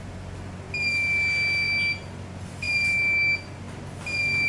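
Piezo buzzer of a 555-timer rain alarm sounding a steady high-pitched tone in three beeps of about a second each, the alarm signalling water bridging the rain sensor's leads.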